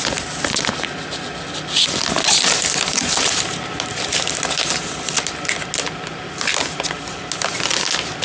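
Clear plastic card-pocket sleeve pages crinkling and rustling as they are handled and turned, in irregular bursts, loudest about one and a half to three seconds in.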